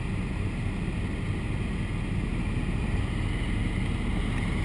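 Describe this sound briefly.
Helicopter engine and rotor noise heard from inside the cabin, running steadily.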